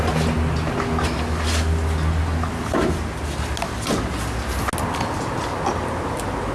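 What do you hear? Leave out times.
Split firewood logs knocking together as they are picked up and stacked: a few separate sharp wooden knocks.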